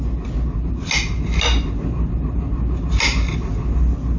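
Three sharp clinks of dishware against small glass dessert cups while strawberries are being added: two about half a second apart near the start, a third about three seconds in, over a faint low hum.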